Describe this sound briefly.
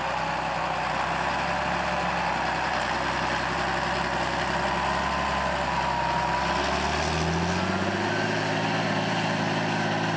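John Deere 8200 tractor's six-cylinder diesel engine running steadily.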